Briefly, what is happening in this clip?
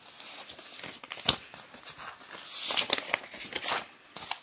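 Paper leaflets being handled and leafed through.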